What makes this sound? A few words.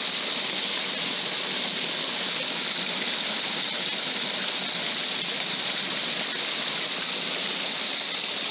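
stream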